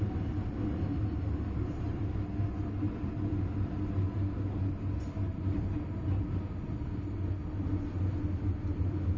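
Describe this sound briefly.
MTR M-Train electric multiple unit (set A171/A216) running through a tunnel, heard inside the car: a steady rumble of wheels and car body.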